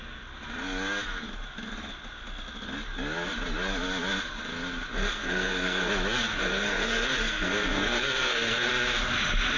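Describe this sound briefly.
KTM 250 enduro dirt bike engine ridden hard on a trail: it revs up again and again as the rider accelerates and shifts, and drops back between bursts into the corners.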